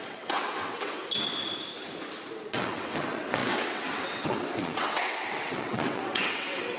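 Squash rally: sharp racket strikes and the ball smacking the court walls, about one a second, each ringing with echo in the enclosed court.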